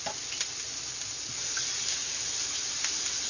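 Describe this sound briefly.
Hot cooking oil sizzling steadily in a pan on the stove, with scattered sharp pops.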